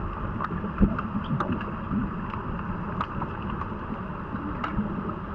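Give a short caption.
Underwater hockey play heard through a submerged camera in a pool.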